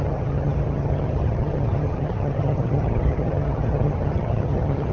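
Outdoor garden ambience: insects, like crickets, trilling faintly in high, repeated pulses over a steady low rumble.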